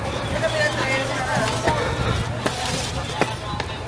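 Footsteps on concrete steps, a few scattered soft thuds, over a steady low hum and faint distant voices.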